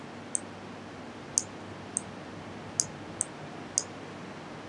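About eight faint, sharp, high clicks at irregular intervals of half a second to a second: a pen stylus tapping down on a drawing tablet as a word is handwritten.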